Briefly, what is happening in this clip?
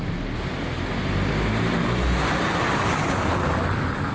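A car driving slowly past on cobblestones.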